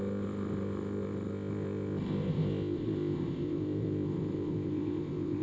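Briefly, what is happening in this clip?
A boat's motor running steadily with a low drone. The drone jumps to a different pitch and level abruptly several times.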